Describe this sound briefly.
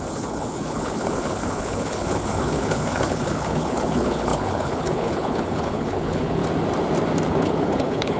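Model railway goods train of mineral wagons running past on the track: a steady rumble of small wheels on the rails with light clicks over the rail joints.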